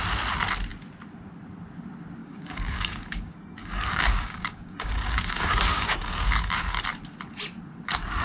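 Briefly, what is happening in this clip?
WLtoys 12428 RC car driven in repeated short bursts of throttle by a drill motor fitted in place of its own: motor and gear drivetrain whirring with a thin high whine.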